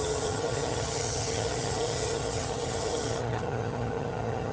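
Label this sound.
disc sander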